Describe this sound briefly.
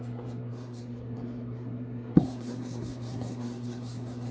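A round bristle wax brush scrubbing clear wax over a chalk-painted book, a soft steady rubbing over a low hum.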